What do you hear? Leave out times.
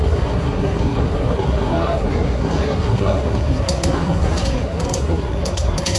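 Cabin sound of a 2002 Jelcz 120M/3 city bus underway.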